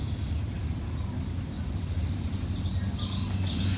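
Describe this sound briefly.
Several wild birds calling: short chirps, quick sweeps and rapid trills, over a steady low hum.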